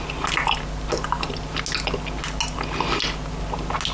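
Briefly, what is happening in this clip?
Someone chewing a bite of Snickers Crunchy Peanut Butter bar close to the microphone, with irregular crunches from the chocolate-coated crunchy peanut butter and peanut filling.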